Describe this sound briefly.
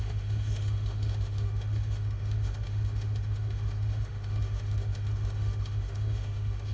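1951 Dodge B3B pickup's freshly rebuilt flathead straight-six idling steadily. It is heard first from inside the cab.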